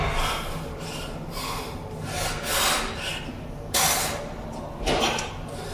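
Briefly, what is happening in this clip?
A man breathing hard.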